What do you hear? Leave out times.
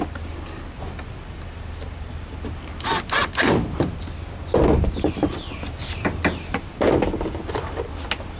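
Hard plastic knocks and clicks from the parts of a Bissell PowerForce Compact vacuum being handled and fitted back together.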